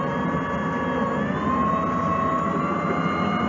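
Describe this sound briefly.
Orion VII CNG transit bus running with a Cummins C Gas Plus engine and a Voith DIWA transmission.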